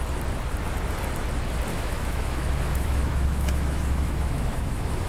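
Wind rumbling on the microphone, strongest in the middle, over a faint even hiss of open water.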